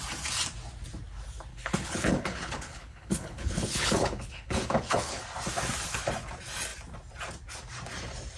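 Paper rustling as an instruction booklet is handled and its pages turned, in irregular bursts with a few sharper snaps, the loudest about two seconds in.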